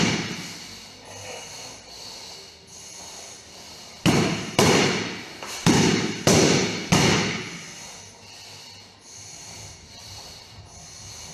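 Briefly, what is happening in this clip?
Training sword striking a heavy punching bag.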